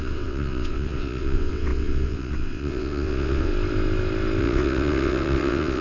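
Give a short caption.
Honda XR100 mini bike's single-cylinder four-stroke engine, heard on board while riding.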